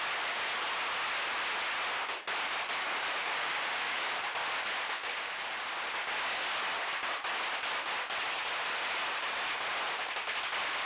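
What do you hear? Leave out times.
A long roll of all-red Chinese firecrackers going off in a continuous, rapid crackle of bangs.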